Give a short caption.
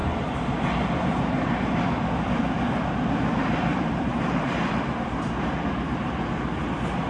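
MARTA rail car running along the track, heard from inside the car: a loud, steady rumble of wheels on rail with some clickety-clack.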